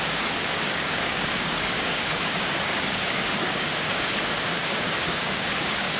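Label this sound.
waterfall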